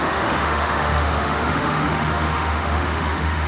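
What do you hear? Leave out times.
Road traffic noise.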